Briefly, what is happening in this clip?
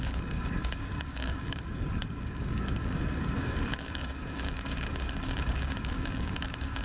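Wind rush buffeting a handlebar-mounted camera on a road bike descending at speed, with road and tyre rumble carried through the bars. A faint steady whistle runs through it.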